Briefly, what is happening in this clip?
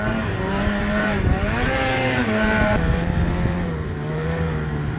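Polaris snowmobile's two-stroke engine running under way, its pitch rising and falling with the throttle and holding steady between changes.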